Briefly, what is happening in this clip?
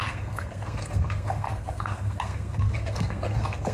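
Bernese Mountain Dog eating dry kibble from a stainless steel bowl: irregular crunching and chewing.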